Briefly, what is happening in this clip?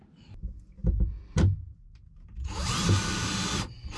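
A few sharp knocks.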